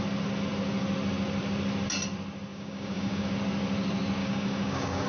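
Steady low hum of a running kitchen machine, with one sharp click about two seconds in.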